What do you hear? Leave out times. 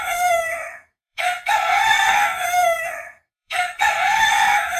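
Rooster crowing over and over.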